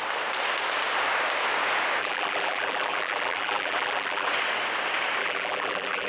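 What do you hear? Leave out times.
Congregation applauding.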